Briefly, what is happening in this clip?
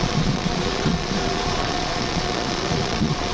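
Wind rumbling and buffeting the microphone in uneven gusts, over a steady hum with two held tones.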